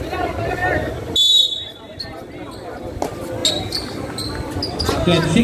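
A basketball bouncing on a hard outdoor court among players' voices. A short, shrill whistle blast, the loudest sound, comes about one and a half seconds in.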